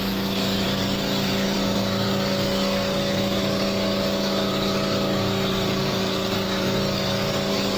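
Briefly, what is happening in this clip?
Engine of a bangka outrigger boat running steadily under way.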